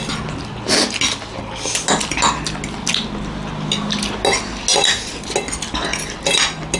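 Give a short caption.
Metal forks clinking and scraping on ceramic plates as three people eat noodles at once, a run of irregular sharp clicks.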